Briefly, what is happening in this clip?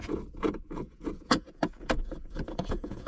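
Clicks, taps and rubbing from a screwdriver working out screws and hands shifting the car's plastic center-console trim.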